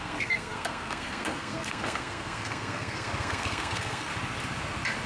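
Steady rushing outdoor noise on a phone microphone, with scattered small clicks and knocks from the phone being handled.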